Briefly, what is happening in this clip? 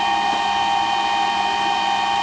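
Metal lathe taking a turning cut on a steel bar with a WNMG carbide insert: a steady machine whine with cutting noise underneath, as blue-hot chips come off the work.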